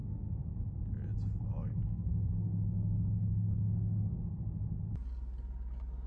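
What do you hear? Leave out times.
The 2017 Ford Mustang GT's 5.0-litre V8, heard from inside the cabin.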